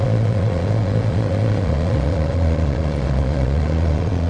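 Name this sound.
truck engine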